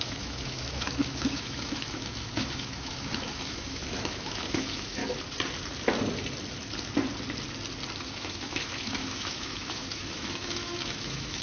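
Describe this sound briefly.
Squid and vegetable stir-fry sizzling gently in a frying pan while freshly added shredded cabbage is stirred in with chopsticks, with a few light taps and scrapes against the pan.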